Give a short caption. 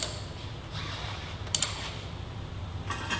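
Socket ratchet clicking in short runs as a shock-mount nut is run down and tightened.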